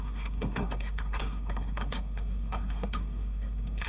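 Small sharp clicks and taps at irregular intervals, the loudest about a second and two seconds in, from the open cassette walkman mechanism being handled and checked, over a steady low hum.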